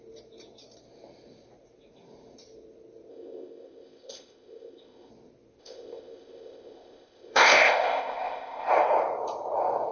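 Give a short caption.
Five 9mm pistol shots from a Ruger Max 9 Pro.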